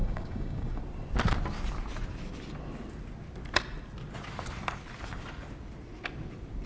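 Shuffling footsteps, rustling and small knocks as a few people walk across and sit down in wooden pews, with a single sharp click a little under three and a half seconds in.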